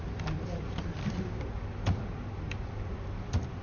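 Steady low background hum with a few short, sharp clicks scattered through it, two of them close together near the end.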